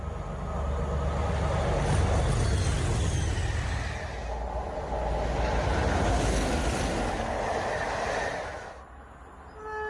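Mainline diesel locomotives hauling a passenger train pass at speed, engines working hard over loud rail noise. About ten seconds in, the approaching class 47 diesel locomotive sounds its two-tone horn, a low note and then a held higher note.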